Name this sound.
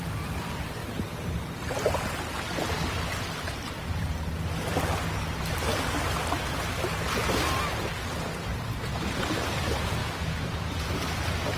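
waves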